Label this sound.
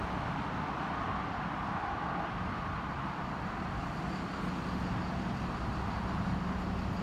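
bus engine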